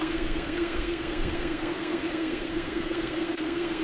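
A steady mechanical hum with a hiss over it, and a few faint mouth clicks from eating an ice cream sandwich near the end.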